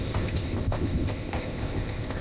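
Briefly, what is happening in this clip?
Heavy rain falling in a thunderstorm: a steady hiss with scattered ticks of drops pattering.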